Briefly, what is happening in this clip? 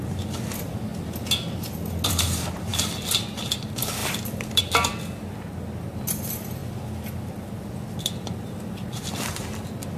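Hands crumbling and sifting dry, gritty sand blocks in a glass bowl: irregular short crunches as the chunks break, and the hiss of fine sand pouring through the fingers.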